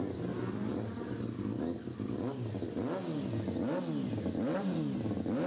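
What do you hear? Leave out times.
2005 Yamaha YZF-R6's inline-four engine through a Termignoni slip-on exhaust, idling steadily.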